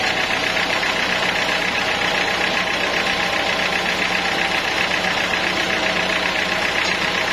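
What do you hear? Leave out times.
Band sawmill's engine running steadily with a fast, even pulse, the saw idling between cuts rather than in the wood.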